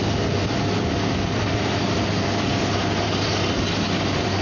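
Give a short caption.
Steady jet airliner engine noise: a continuous rumble with a thin high whine over a low hum, holding level throughout.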